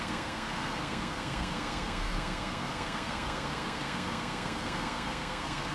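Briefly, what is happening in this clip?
Steady room tone.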